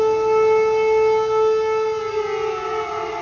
Utena, Lithuania, warning sirens
The test of the public warning and information system.